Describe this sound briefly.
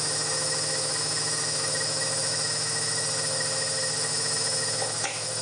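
Homemade CNC milling machine's spindle running while an end mill cuts the profile of a cam into a round metal bar: a steady high whine over continuous cutting noise.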